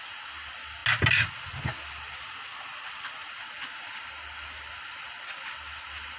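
A metal spoon scooping seeds from a halved sweet melon and knocking against a ceramic plate: two sharp knocks close together a little under a second in, then a lighter one. A faint steady hiss runs under them and cuts off shortly before the end.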